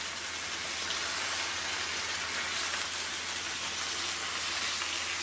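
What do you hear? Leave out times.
Leafy greens sizzling as they are stir-fried in a hot pan, a steady hiss with a few clicks of the utensil against the pan.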